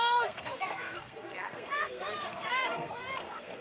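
Shouting voices across a soccer field during play: one loud, high call at the start, then several shorter calls around two to three seconds in.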